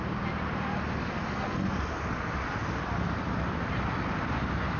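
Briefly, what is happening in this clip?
Suzuki Hayabusa's inline-four engine idling steadily.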